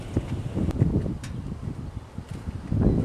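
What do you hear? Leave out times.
Wind buffeting the microphone.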